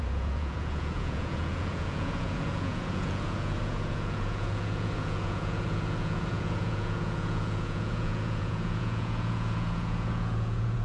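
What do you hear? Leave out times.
Diesel engine of a BharatBenz truck running on the road.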